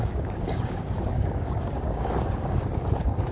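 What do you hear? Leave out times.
Wind blowing across the microphone and wind-driven chop splashing against the hull of a kayak moving through it.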